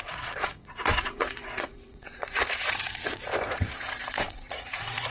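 Scissors cutting open a plastic-wrapped parcel: the plastic crinkles and rustles throughout, with a few sharp, loud snips.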